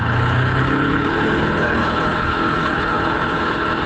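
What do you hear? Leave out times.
Oliver 1950 tractor's GM 4-53 Detroit two-stroke diesel running hard while the tractor drives through snow.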